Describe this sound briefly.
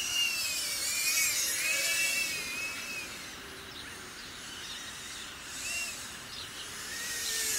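Tiny whoop FPV quadcopter flying, the high whine of its small motors rising and falling in pitch with the throttle. It has three louder, harsher surges.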